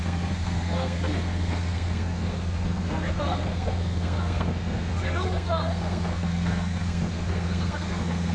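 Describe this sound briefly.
Motorboat engine running steadily at speed, a loud low hum, with wind buffeting the microphone and water rushing past the hull.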